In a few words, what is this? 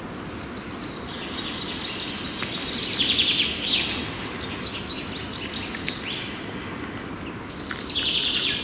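bird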